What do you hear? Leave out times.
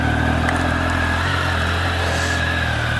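2011 Triumph Speed Triple 1050's inline three-cylinder engine, with an Arrow exhaust, being started.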